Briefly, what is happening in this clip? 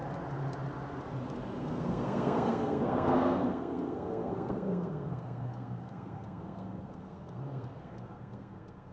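Road traffic heard from a car waiting at a light.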